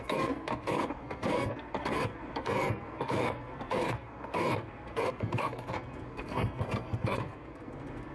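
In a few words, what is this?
julienne slicer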